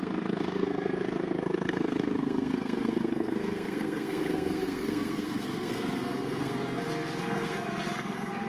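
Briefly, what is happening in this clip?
ATR twin-turboprop airliner engines running at high power with a passing sweep.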